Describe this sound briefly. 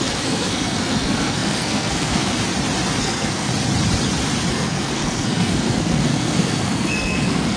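A river in flood rushing past.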